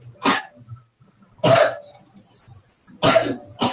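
A person coughing four short times into a video-call microphone. The second cough is the loudest.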